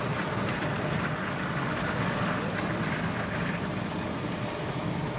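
One-foot gauge miniature steam train running along its track: a steady rumble as it approaches.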